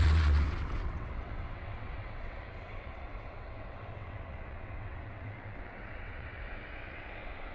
中山區大佳里, Taipei City - aircraft noise
Landing and takeoff of aircraft noise, Traffic Sound, Aircraft flying through, Binaural recordings, ( Keep the volume slightly larger opening )Zoom H4n+ Soundman OKM II